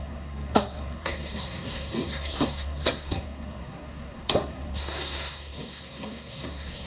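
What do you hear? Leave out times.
A metal ladle repeatedly scraping and knocking against a wok as fried rice is stir-fried and tossed, with the rice sizzling in bursts of hiss. Under it runs the steady low roar of a high-output gas wok burner.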